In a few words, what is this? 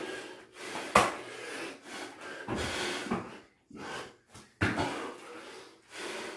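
breathing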